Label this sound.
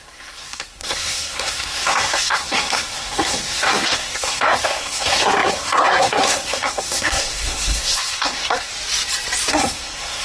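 wood chopping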